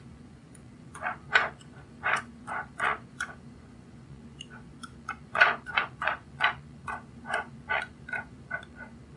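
Small magnetic balls clicking as they snap together, in short sharp clicks: about six spaced ones, then a quicker, irregular run of about fifteen from about halfway through.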